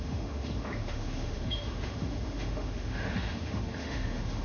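Tap water running steadily into a sink while a face is washed.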